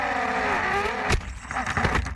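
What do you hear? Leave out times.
FPV racing quadcopter's motors whining, the pitch dipping and climbing again.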